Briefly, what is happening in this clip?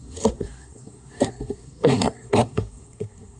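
Kitchen knife slicing tomatoes on a wooden cutting board.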